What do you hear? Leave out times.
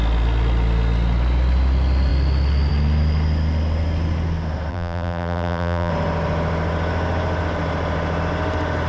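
Cummins diesel engine of a 1984 Freightliner cab-over pulling a grain hopper trailer as the truck drives up close.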